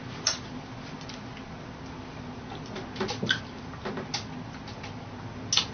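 Soft wet squishing and small ticks from a sauce-soaked lobster tail being handled and lifted, dripping, over a glass bowl of seafood-boil sauce. Two sharp clicks stand out, one just after the start and one near the end, over a faint steady hum.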